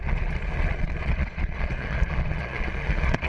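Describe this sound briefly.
Dog sled running over a partly bare, gravelly snow trail: a steady rough rumble and scraping from the sled, with scattered clicks and knocks, and wind on the camera microphone.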